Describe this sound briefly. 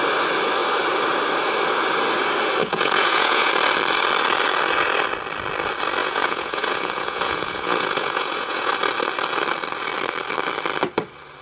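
Vintage Sanyo Campanetta 7-band radio hissing loud, steady static from its speaker with no station coming through.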